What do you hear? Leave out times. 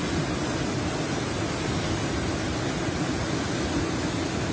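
Loud, steady rushing of a muddy river in flood, its churning torrent of water.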